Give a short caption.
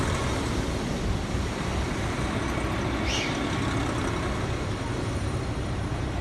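Diesel express train of the KiHa 261 series pulling into the station and running past close by.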